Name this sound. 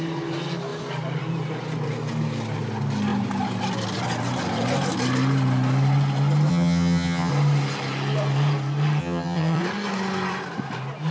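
race car engine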